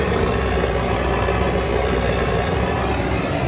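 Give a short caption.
Gas torch on a butane canister clicked a few times with its igniter.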